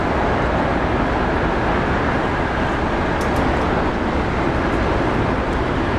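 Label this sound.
jet engine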